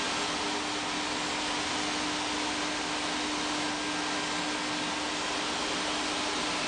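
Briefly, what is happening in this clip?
Masterwood Atlas 5XL five-axis CNC machining centre and its dust extraction running.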